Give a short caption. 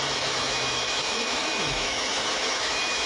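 Steady rushing of a motor-driven blower, with a thin high whine held at one pitch.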